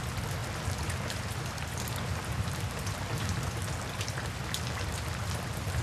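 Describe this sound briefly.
Steady rain falling on a wet paved path, a continuous hiss full of individual drop splashes and patters.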